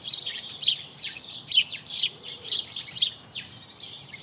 Soundscapes > Nature
Kinver - Blackbirds Sing in Spring
Blackbirds sing in the garden in spring.
bird, birdsong, blackbird, england, nature, uk, village